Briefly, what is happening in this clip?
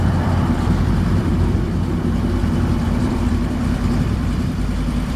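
A 1991 GMC TopKick's 6.0L V8 gas engine runs steadily while the dump flatbed's hydraulic hoist lowers the bed.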